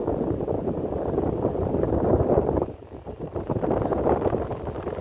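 Air from a running vintage Toshiba stand fan buffeting the microphone: an uneven, rushing rumble that eases briefly a little after two and a half seconds in.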